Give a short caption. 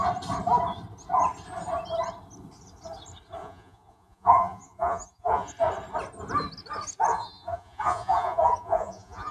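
Sheepdog puppies yapping and barking in repeated flurries of short calls, with brief lulls between them.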